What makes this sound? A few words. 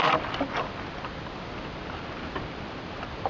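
dry leaves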